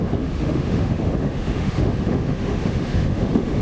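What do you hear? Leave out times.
Fast stream rushing over rocks and small rapids: a steady, loud rush of whitewater.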